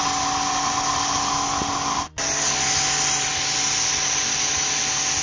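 Starq W3 1800W electric pressure washer running, its motor and pump giving a steady whine over the hiss of the high-pressure water jet spraying onto concrete. The sound cuts out for an instant about two seconds in.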